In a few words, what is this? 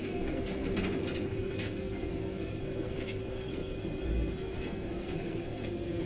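train horn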